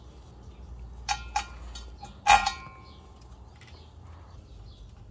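Metal clinks of bolts and hand tools knocking against the drive shaft's flange as the bolts joining it to the guibo flex disc are fitted: two light clinks about a second in, then a louder clink that rings briefly.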